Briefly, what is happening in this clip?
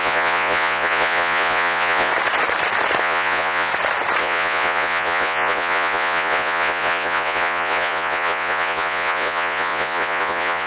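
A large audience applauding.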